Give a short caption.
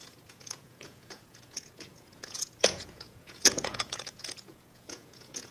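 Poker chips clicking against each other as players fiddle with their stacks at the table: faint, irregular clicks.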